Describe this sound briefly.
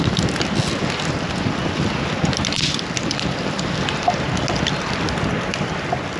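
Campfire crackling: irregular sharp pops and snaps over a steady hiss.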